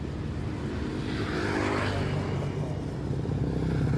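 Road traffic: motor vehicle engines passing close by, one swelling and fading about two seconds in, and another engine growing louder near the end.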